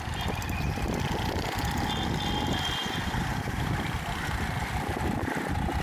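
Street traffic noise: vehicle engines running with a continuous low rumble, and a brief high tone about two and a half seconds in.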